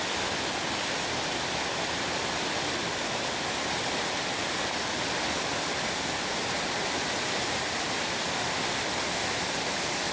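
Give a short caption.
A small woodland stream cascade: water falling and rushing over rocks in a steady, unbroken rush.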